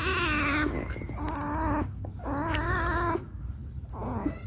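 Domestic cat yowling: three long calls with a wavering pitch, then a shorter, fainter call that falls in pitch near the end.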